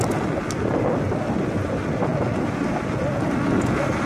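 Wind buffeting a phone's microphone while cycling: a steady low rumbling noise, with a couple of faint clicks within the first second.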